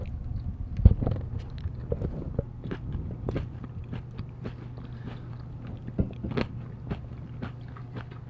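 Fresh blueberries being bitten and chewed right at the microphone, a run of irregular wet bites, the sharpest about half a second in.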